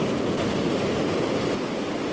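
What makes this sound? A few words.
ocean waves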